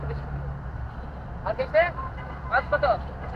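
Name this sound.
vehicle horn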